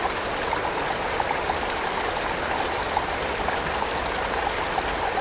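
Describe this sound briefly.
Steady rush of a flowing river, an even wash of moving water with no break or change.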